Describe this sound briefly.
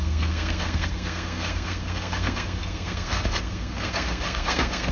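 Worn filbert paintbrush with acrylic paint dabbing and scrubbing lightly on canvas: faint, irregular scratchy brush strokes over a low steady hum.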